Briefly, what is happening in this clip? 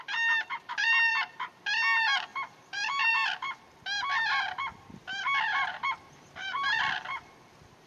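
Common crane calling.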